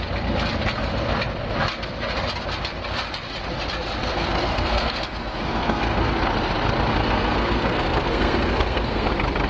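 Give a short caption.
Case 18-32 crossmotor tractor's four-cylinder engine running steadily as the tractor drives slowly on its steel wheels over concrete.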